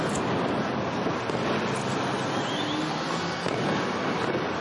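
Aerial fireworks going off in a dense, continuous barrage of bangs and crackling.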